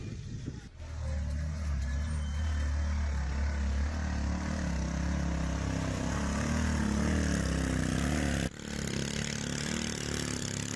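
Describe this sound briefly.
Small motorcycle engine, as on a Philippine tricycle, running with a steady low hum.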